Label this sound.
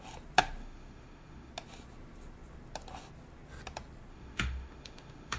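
computer keyboard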